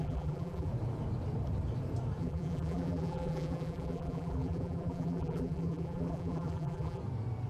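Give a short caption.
Cummins ISL9 diesel engine of a 2009 NABI 40-SFW transit bus, heard on board while under way.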